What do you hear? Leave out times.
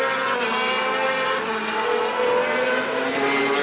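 Racing superbike engines revving hard through the gears as the bikes pass. Their pitch climbs in repeated rising sweeps with quick drops at each gear change and on braking, and several bikes are often heard at once.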